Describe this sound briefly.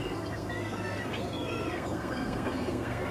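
A flock of gulls calling, many short cries overlapping, over a steady low hum.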